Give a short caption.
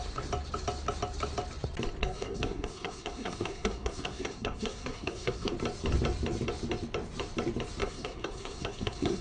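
Quick, continuous scraping and rubbing strokes on metal, as in hand-working a part during a pump restoration.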